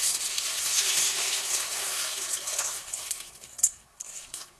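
Dried carioca beans pouring from a metal bowl into a pressure cooker of boiling water: a dense rattling patter of beans sliding and dropping. The patter thins out about three seconds in, with a few last beans falling near the end.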